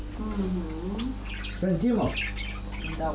inside the zoomarket: local russians talk, mice and birds
Tallinn, Estonia